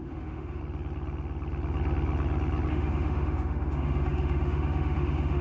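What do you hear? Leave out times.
A car engine being started.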